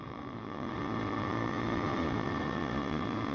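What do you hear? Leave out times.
Single-cylinder YX 160cc four-stroke pit bike engine pulling hard on a top speed run.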